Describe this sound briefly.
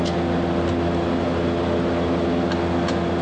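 Steady machine hum from a running motor, with a few light metallic clicks of a socket on a brake line fitting.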